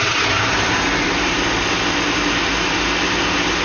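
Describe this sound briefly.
Burner blower of a gas-fired Scotch marine boiler spinning up on a cold start.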